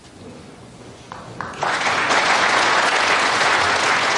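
Snooker audience applauding, the clapping setting in suddenly about two seconds in after a near-quiet start and then holding steady.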